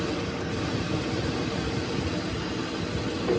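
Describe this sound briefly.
Lathe spinning a truck flywheel while a belt-driven tool-post grinder's abrasive wheel grinds its friction face to resurface it: a steady machine whir with a grinding hiss.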